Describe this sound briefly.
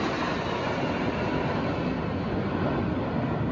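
Jet engines of a formation flypast overhead, a large four-engine transport jet flanked by four fighter jets.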